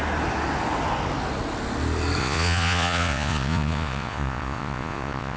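A road vehicle drives past on the street, its engine hum and tyre noise swelling to a peak about two and a half seconds in and then fading, over a steady low traffic drone.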